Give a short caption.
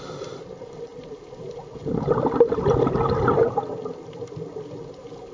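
A scuba diver breathing through a regulator underwater.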